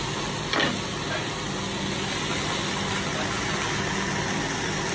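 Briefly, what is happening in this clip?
Hot food sizzling steadily, with sharp clinks and knocks of a knife and fork against a cast-iron grill pan.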